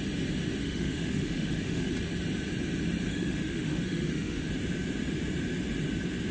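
Steady cabin noise of an Airbus A320-family jet airliner during descent: a constant low rush of engines and airflow heard from inside the cabin.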